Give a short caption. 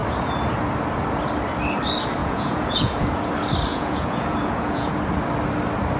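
Birds chirping faintly over a steady outdoor background hiss.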